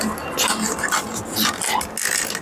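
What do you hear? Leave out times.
Irregular crackling and crinkling of a clear plastic sauce sachet being torn open and squeezed over a small plastic sauce cup, close to the microphone.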